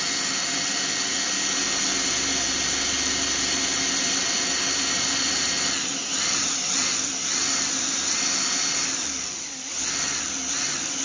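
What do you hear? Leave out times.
Cordless drill running, boring pilot holes in a wooden slab.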